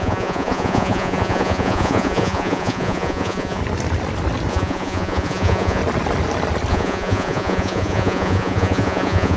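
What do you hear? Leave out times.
Heavy rain pouring onto a concrete patio and pattering on a fabric patio umbrella overhead.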